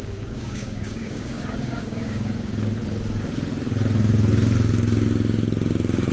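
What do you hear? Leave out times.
Motorcycle engine of an approaching motorcycle tricycle running.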